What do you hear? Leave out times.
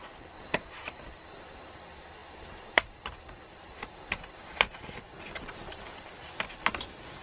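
Plastic pry tool working around the edge of an Acer Swift 1 laptop's bottom cover: irregular sharp clicks and snaps, some in quick runs, as the cover's retaining clips let go.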